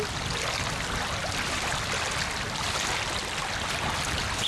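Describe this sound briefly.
Wind rumbling on the microphone over small wind-driven waves lapping against a rocky lake shore: a steady rushing with a few faint ticks and splashes.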